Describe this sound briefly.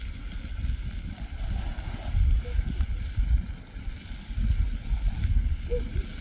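Oil sizzling steadily in a small pan over an open brushwood fire, under a low, uneven rumble of wind on the microphone.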